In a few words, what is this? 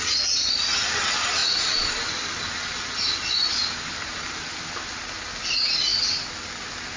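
frying chicken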